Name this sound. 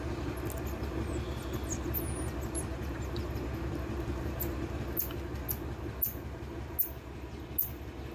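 marmoset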